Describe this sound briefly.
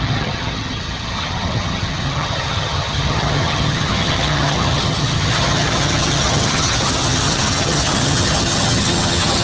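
Boeing C-17A Globemaster III's four Pratt & Whitney F117 turbofans on landing approach, passing low overhead.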